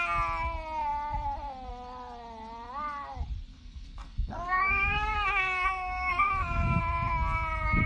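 Tabby cat yowling in two long drawn-out calls, the first ending in a short upward bend, the second starting about four seconds in.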